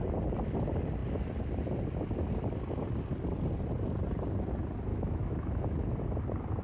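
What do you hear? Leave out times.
Bell 412 twin-turbine helicopter flying in to land, its four-blade rotor and turbines sounding.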